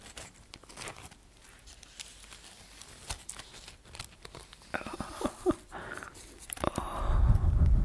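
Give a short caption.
A dry leaf crinkling and crackling between gloved fingers close to the microphone.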